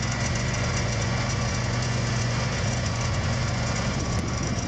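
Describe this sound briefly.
International Harvester Cub Lo-Boy tractor's small four-cylinder petrol engine running steadily at low speed while the tractor drives along.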